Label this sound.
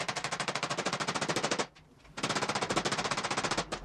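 power tool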